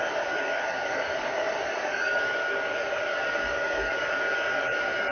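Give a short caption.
Small handheld craft dryer running steadily, a blowing rush with a thin high whine, drying wet gesso on a paper journal page.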